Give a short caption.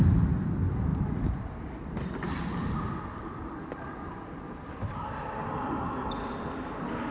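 Badminton play in a large, echoing sports hall: scattered sharp racket hits on the shuttlecock and many short, high squeaks of court shoes on the wooden floor, over a steady murmur of voices.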